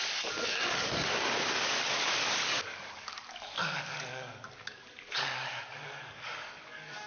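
A loud rush of water for about two seconds, then dying down into quieter sounds.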